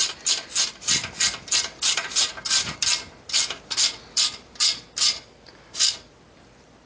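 Ratcheting wrench clicking in quick, even strokes, about three clicks a second, as a bolt is run in by hand. The clicking stops about five and a half seconds in.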